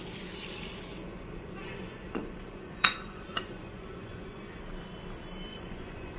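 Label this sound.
pouring sugar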